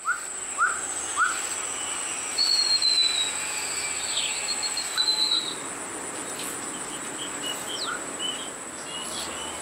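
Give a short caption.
Rural outdoor ambience: small birds chirping and trilling in short scattered calls over a steady high-pitched insect drone.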